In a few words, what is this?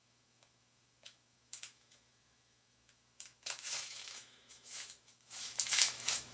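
food pouch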